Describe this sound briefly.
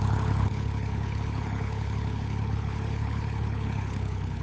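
Blue farm tractor's diesel engine idling.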